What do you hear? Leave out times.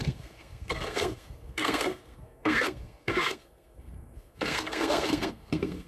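A series of about a dozen short, irregular scraping and knocking strokes.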